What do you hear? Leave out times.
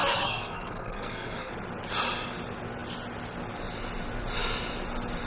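A man's faint, heavy breathing: a few sharp breaths in and out through the nose, over a low room hum.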